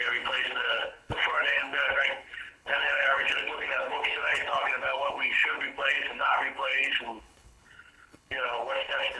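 Speech only: a person talking over a telephone line, the voice narrow and thin.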